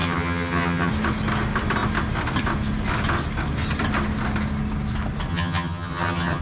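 Farm tractor engine running steadily, with frequent irregular clicks and knocks over it. A steady hum stops about five and a half seconds in.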